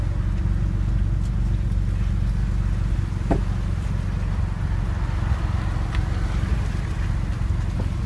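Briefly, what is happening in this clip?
Steady low engine rumble of a vehicle idling, heard from inside a car.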